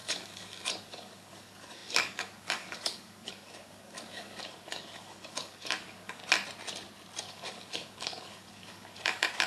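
Small hand-cranked wooden bird automaton in motion: its cherry-wood gears and cam click and knock irregularly as the crank is turned, with a quick run of clicks near the end.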